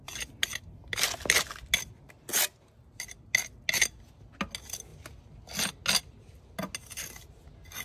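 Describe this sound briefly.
Steel brick jointer run along fresh mortar joints in a brick wall: many short scraping strokes.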